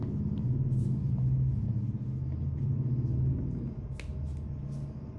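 A low, wavering rumble with a few light clicks, the sharpest about four seconds in.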